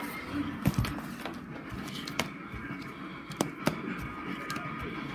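Handling noise from the plastic sleeves of a DVD/CD wallet being leafed through: scattered sharp clicks and light rustling, the loudest clicks about half a second in and near three and a half seconds in.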